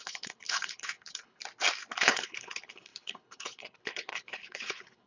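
Trading cards being handled and a foil card-pack wrapper crinkled and torn open: an irregular run of quick, dry rustles and crackles.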